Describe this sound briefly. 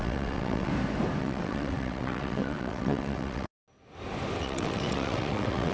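Diesel locomotives of a light engine move.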